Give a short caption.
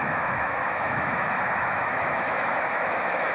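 Class 47 diesel locomotive passing at speed with an InterCity train: a loud, steady rush of engine and wheel noise that starts abruptly.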